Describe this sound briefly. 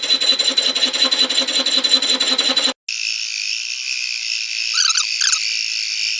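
Knee mill running a boring bar through the cement mixer yoke's journal, a loud steady machining sound with a pitched whine.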